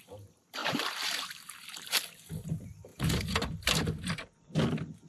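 A bass thrashing in a landing net at the water's surface beside a kayak: several irregular splashes and sloshes as the fish is netted and lifted.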